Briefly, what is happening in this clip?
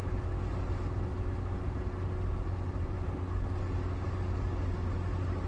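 A car's road and engine noise heard from inside the cabin while driving at steady speed: a constant low rumble with a faint steady hum over it.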